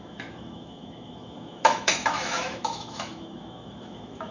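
Metal spoon clinking and scraping against an enamel pot while spooning out a thick sausage-and-tomato filling: a light click, a cluster of louder clinks about two seconds in, then a couple of single clinks.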